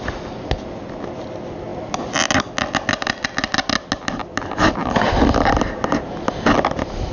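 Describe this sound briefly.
A wet leather thong being worked through slits in a leather holster with a metal hemostat clamp.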